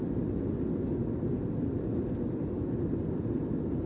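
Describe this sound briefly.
Steady cabin noise of a jet airliner in cruise, heard from a window seat: the engines and the airflow over the fuselage make a deep, even rushing noise.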